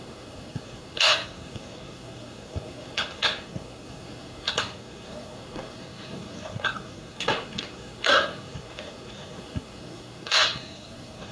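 Scattered sharp clicks and snaps, about nine spread a second or more apart, from handling a Daisy 35 multi-pump pneumatic air gun being pumped, loaded and fired at only one or two pumps; the loudest click comes near the end.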